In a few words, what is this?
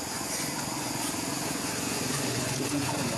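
voices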